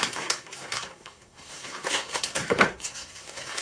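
Scissors snipping and plastic packaging crinkling as a new bottle cap is cut free of its wrapping: an irregular run of small clicks and rustles, with a short lull around the middle.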